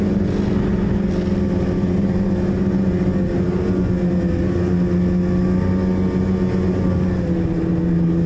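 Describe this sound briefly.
Ski-Doo snowmobile's two-stroke E-TEC engine running at trail speed, heard from the rider's seat.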